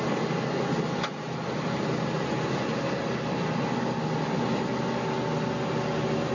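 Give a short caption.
Light aircraft engine and propeller running steadily, heard loud from inside the cockpit.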